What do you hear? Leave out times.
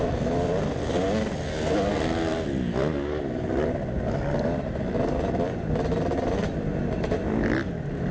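Motocross bike engine being ridden hard, its pitch rising and falling over and over as the throttle opens and closes, heard close up from a helmet-mounted camera.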